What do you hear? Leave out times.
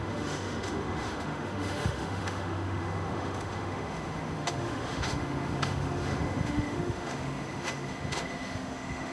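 Outdoor urban background: a steady low hum of distant traffic, with a few faint ticks and a faint steady high tone.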